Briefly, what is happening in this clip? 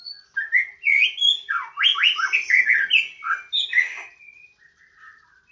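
Caged songbird singing loudly.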